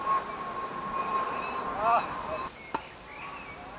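Tennis ball struck with a racket: a sharp pop at the start and another about three seconds in. Between them, about two seconds in, comes a short rising-and-falling call, the loudest sound.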